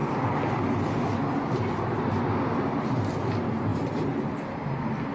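Steady city street traffic noise.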